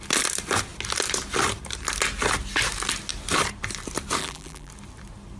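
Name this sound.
slime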